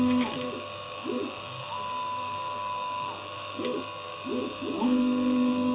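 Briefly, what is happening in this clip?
Mecpow X4 Pro diode laser engraver at work.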